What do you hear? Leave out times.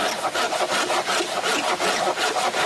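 Hand saw cutting a wooden plank in steady back-and-forth strokes.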